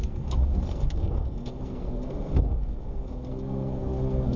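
Nissan Patrol's 2.8 diesel engine pulling at low revs as the 4x4 crawls over a rocky forest track, heard from inside the cabin. Its pitch rises and falls with the throttle, and a few sharp knocks and clunks come through as it goes over the rocks.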